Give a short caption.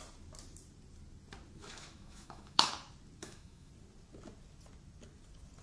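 Hard plastic toys being handled and set down, giving a few scattered sharp knocks and clatters.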